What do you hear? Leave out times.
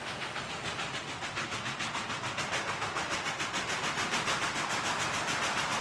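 Reading T-1 4-8-4 steam locomotive.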